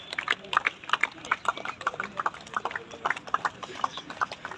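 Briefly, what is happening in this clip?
Many people clapping: a dense, irregular patter of hand claps that goes on steadily.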